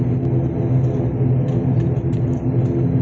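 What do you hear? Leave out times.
Airliner cabin during the takeoff run, heard from a window seat over the wing.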